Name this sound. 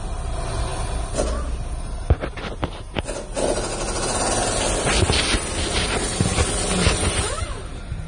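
car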